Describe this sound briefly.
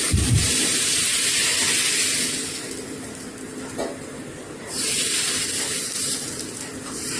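Crêpe batter sizzling on the hot plate of an electric crêpe maker as it is poured and spread with a T-shaped spreader, in several hissing stretches.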